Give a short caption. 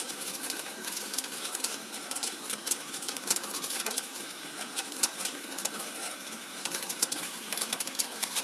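Hand tap cutting threads in a small metal bar held in a bench vise: a run of rapid faint clicks and ticks as the tap is turned and backed off, over a steady faint hum.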